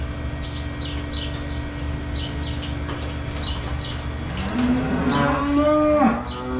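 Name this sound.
cow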